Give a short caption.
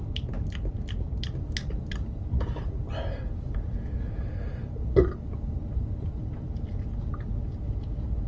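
Mouth sounds of someone drinking and tasting a soda from a plastic bottle: scattered small lip smacks and tongue clicks.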